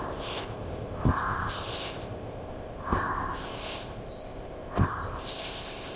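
Hands performing an ASMR massage close to a binaural microphone: four slow rubbing strokes about two seconds apart, each opening with a soft knock and trailing off in a brief swish.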